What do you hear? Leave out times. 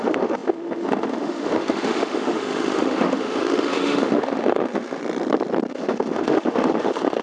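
Wind buffeting the microphone of a moving motorcycle over the steady running of a two-stroke motorcycle engine, with no breaks.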